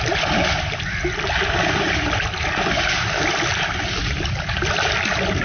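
Shallow river water splashing and sloshing around a person's legs as he wades through it, over the steady rush of the current.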